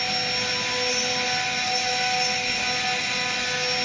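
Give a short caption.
CNC router spindle running at a steady high whine while its bit cuts into a wooden door panel, with a rough cutting hiss from the wood over the whine.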